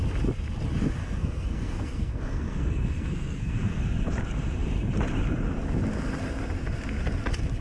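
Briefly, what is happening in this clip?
Wind rushing over the ride camera's microphone while a mountain bike rolls fast down a dirt trail, with a steady low rumble from tyres and frame and frequent small knocks and rattles as it goes over bumps.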